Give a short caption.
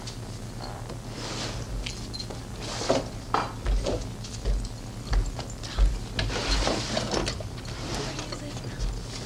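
Irregular rustling and clicking with several soft low thumps, over a steady low electrical hum.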